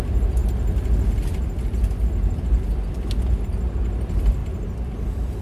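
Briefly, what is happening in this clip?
A car driving along a road: a steady low rumble of engine and road noise.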